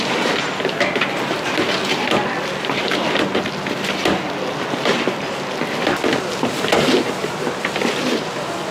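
Wooden paddle scraping and knocking against a large metal pan as small glazed oranda puffs are stirred and tossed, giving irregular sharp knocks over a steady shuffling rustle of the puffs.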